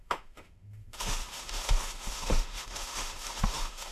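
Hand in a disposable plastic glove mixing seasoned cockle and shredded radish salad in a stainless steel bowl, starting about a second in: plastic crinkling and wet food squishing, with frequent short thumps.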